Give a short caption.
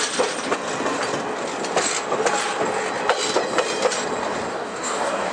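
Passenger railcar wheels rolling past close by, clicking over rail joints in a dense clickety-clack.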